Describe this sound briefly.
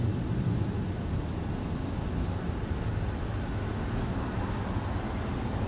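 Crickets chirping in two overlapping trains of short, evenly repeated high chirps at slightly different pitches, over a steady low rumble of wind on the microphone.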